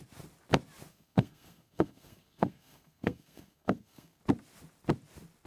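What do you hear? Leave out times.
Foley cushions pressed and thumped by hand in a steady rhythm to imitate a child jumping on a couch.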